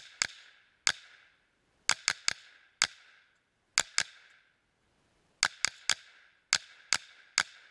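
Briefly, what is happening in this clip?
.223 rifle firing about thirty rounds in quick, irregular strings.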